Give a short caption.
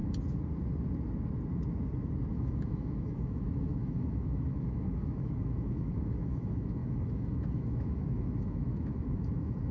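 Jet airliner cabin noise in flight: the steady roar of the engines and the air rushing past the fuselage, heard from a window seat over the wing, with a faint steady whine above it.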